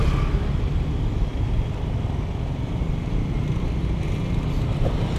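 Steady traffic noise along a busy road, mostly a low rumble.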